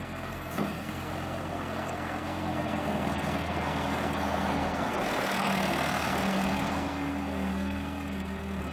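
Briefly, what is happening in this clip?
Case 445 skid steer's four-cylinder diesel engine running, its pitch and load stepping up and down several times.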